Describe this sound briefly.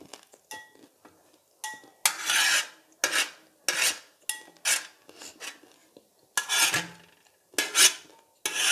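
A metal spoon scraping and clinking against a metal baking tray in irregular clusters of strokes, scooping up dry, crumbly noodle mix.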